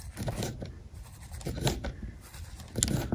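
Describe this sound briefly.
Hand screwdriver turning an in-wall speaker's mounting screw, drawing its dog-ear clamp tight behind the drywall: faint, irregular scratchy clicks and creaks.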